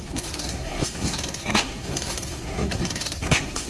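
Reid two-stroke oil field engine running slowly, chugging with a sharp beat about every two seconds and lighter mechanical knocks between.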